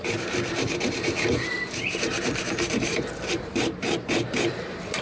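Small hand wire brush scrubbing a rusty, crusty steel brake hose fitting on a rear brake caliper, in quick repeated scratchy strokes to clean off the corrosion before the fitting is undone.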